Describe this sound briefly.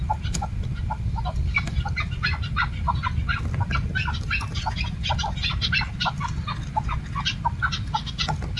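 Chukar partridges calling: a continuous stream of rapid, faint clucking notes.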